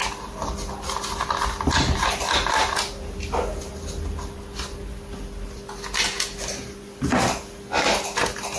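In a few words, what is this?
laptop handling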